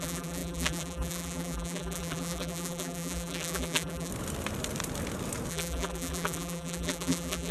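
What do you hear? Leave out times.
Large brushwood bonfire burning: a steady rush of flame with frequent sharp, irregular crackles and pops from the burning branches.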